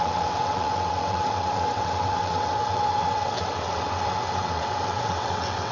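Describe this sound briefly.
Steady whir of an electric blower with a constant high whine.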